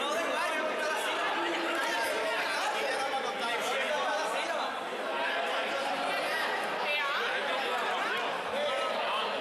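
A group of young men and women chattering at once, many overlapping voices with no one speaker standing out, in a large sports hall.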